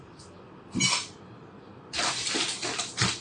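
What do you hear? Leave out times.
A man coughing in short bursts away from the microphone.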